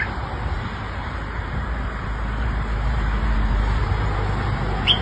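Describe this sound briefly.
Red-whiskered bulbul singing.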